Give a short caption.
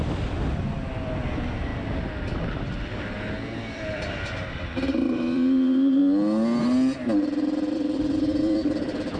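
Dirt bike engine running.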